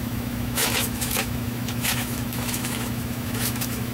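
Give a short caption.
Scissors cutting coloured paper, with the paper rustling.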